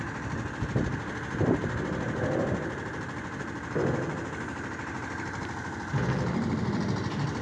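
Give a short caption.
Boat engine running steadily.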